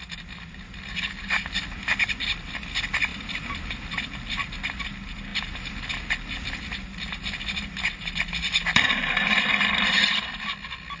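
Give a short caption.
Electric motor of a radio-controlled model plane whining at full power, its pitch rising in steps.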